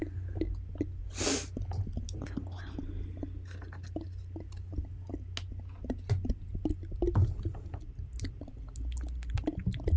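Close-miked ASMR mouth sounds: many small wet clicks of lips and tongue, with a short breathy hiss about a second in.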